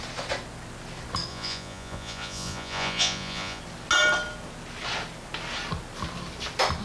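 Glass beer bottles clinking and knocking, with scattered clicks, while a bottle is handled at the refrigerator; one sharp ringing clink about four seconds in is the loudest.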